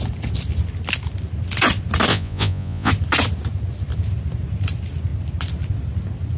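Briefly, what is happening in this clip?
Clear packing tape being pulled off its roll in short ripping spells, about five of them, as it is wound around a plastic-wrapped root ball.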